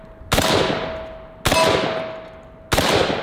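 Rock Island Armory VR60 semi-automatic 12-gauge shotgun firing light number 8 birdshot target loads: three shots about a second apart, each cycling the action, each followed by a long fading echo. A thin steady ringing tone hangs between the first shots.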